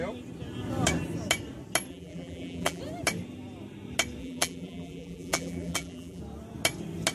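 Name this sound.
hammer on anvil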